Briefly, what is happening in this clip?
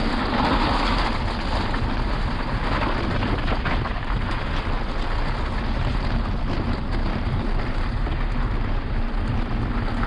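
Wind rushing over a mountain biker's camera microphone during a fast descent, with the rumble of the bike over a rough trail. It is loud and steady throughout.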